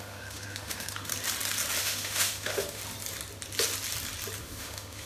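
Plastic packaging crinkling and rustling as an appliance is unwrapped, with a few light knocks from parts being handled, over a low steady hum.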